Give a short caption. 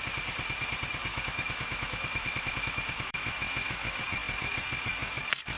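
An engine idling steadily with a quick, even thumping beat.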